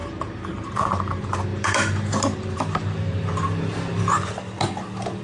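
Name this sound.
sander motor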